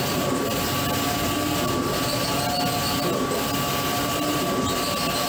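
Wide-format inkjet printer running, its print-head carriage shuttling back and forth across the media in a cycle that repeats about every one and a half seconds, over a steady hum with a constant high whine.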